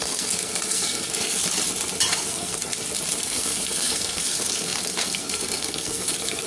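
Eggs sizzling as they fry in oil in a non-stick wok, with occasional scrapes and taps of a metal spatula as they are cut apart and folded.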